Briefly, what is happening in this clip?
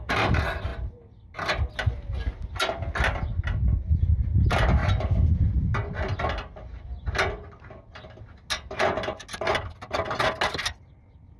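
Irregular clicks, knocks and light rattles, with a low rumble in stretches.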